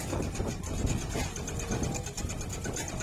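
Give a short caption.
Hydraulic rock breakers on Komatsu PC210 excavators hammering rubble in rapid, steady strokes over the machines' running diesel engines.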